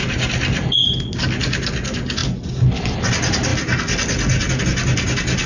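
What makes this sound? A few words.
lottery ticket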